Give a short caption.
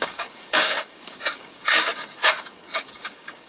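Scattered light clinks, taps and short scrapes of steel parts and tools being handled on a perforated steel welding table, irregular.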